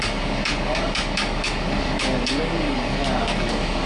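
A plastic spice shaker of sage shaken and tapped over a pot of ground meat: a run of sharp, irregular clicks, two or three a second, over a steady low hum.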